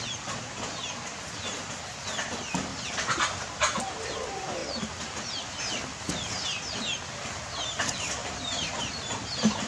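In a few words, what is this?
birds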